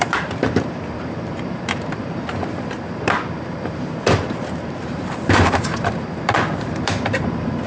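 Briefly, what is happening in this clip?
Irregular sharp clicks and knocks of an MSI GE70 laptop's plastic casing and small parts being handled, turned over and set down on a table during disassembly.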